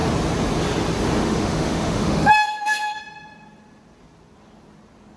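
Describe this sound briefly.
Steady loud rumble of an R42 subway train coming into the station.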